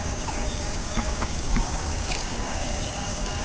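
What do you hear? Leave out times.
Outdoor wildlife ambience.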